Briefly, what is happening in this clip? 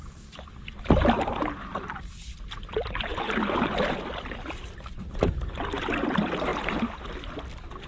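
Stand-up paddleboard paddling.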